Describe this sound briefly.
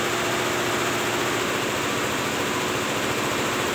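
Multi-head computerised embroidery machine running, its many needle heads stitching at speed in a dense, steady mechanical clatter with a steady hum underneath.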